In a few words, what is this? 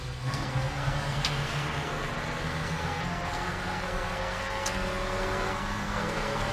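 race car engine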